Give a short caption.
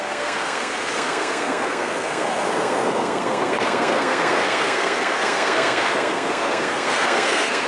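Ocean surf breaking on a beach.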